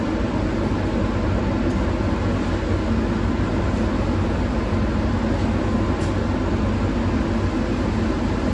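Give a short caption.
Steady rushing air noise of a powder coating booth: the exhaust fan and the powder gun's air flow running without change.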